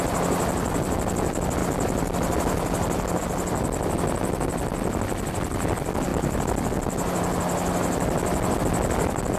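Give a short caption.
Light airplane's engine and propeller droning steadily, heard from on board in flight, with a constant low hum under a broad rush of noise.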